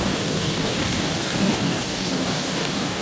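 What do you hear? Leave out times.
Steady rain with rumbling thunder during a thunderstorm.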